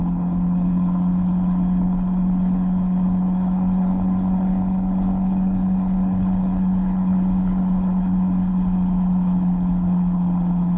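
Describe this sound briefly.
Sport motorcycle engine running steadily at cruising speed on the road.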